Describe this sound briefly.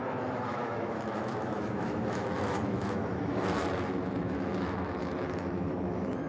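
Jet aircraft flying in a tight four-ship formation overhead.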